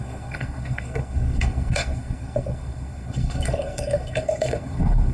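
Apple juice glugging as it is poured from a large plastic jug into a plastic cup, after a sharp click about two seconds in; a loud low thump near the end.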